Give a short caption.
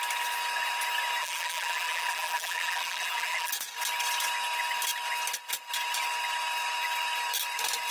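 A 16-gauge cold-rolled steel sheet is knocked and shifted into an angle-iron frame, giving a scattering of sharp metal knocks over a steady high-pitched machine whine.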